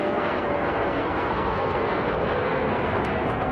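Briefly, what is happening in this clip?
Lufthansa Boeing 747-8's four GEnx turbofan engines on final approach with the landing gear down, passing low overhead.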